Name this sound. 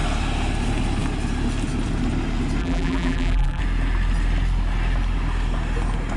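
vehicle engine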